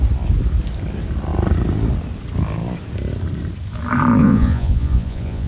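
American bison grunting: a series of low, rough grunts from the herd, with one louder grunt about three and a half seconds in.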